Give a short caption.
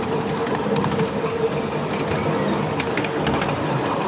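7.25-inch gauge miniature railway train running along its track, heard from a passenger truck: a steady rumble and rattle of wheels with frequent clicks, over a constant hum.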